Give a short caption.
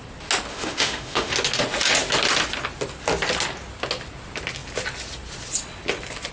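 Paper and a plastic mailer bag being handled.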